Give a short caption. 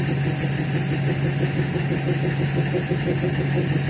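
Diesel engine of a DEMU passenger train running steadily, heard from inside the driving cab.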